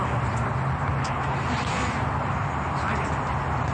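A few faint, light taps of a soccer ball being dribbled on a hard court, over a steady low rumble and distant voices.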